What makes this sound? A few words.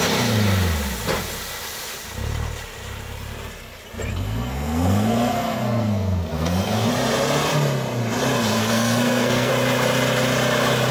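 diesel engine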